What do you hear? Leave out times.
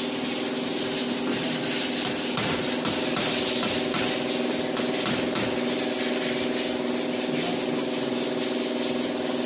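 Sharp taps of a dent-repair tool on a car's front body panel.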